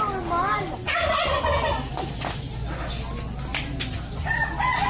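Brahma chickens calling, with short wavering calls and a loud squawk about a second in. Near the end a rooster begins a long, held crow.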